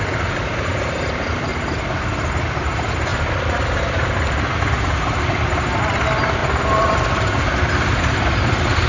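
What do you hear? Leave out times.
GE CC 203 diesel-electric locomotive running as it approaches at the head of a passenger train, its engine and the wheels on the rails growing steadily louder.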